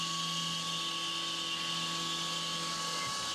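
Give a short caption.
Mikini 1610L CNC mill cutting low-carbon structural steel with a 1/8-inch two-flute carbide end mill at 5000 RPM under flood coolant. It makes a steady whine with a strong high hiss of coolant spray.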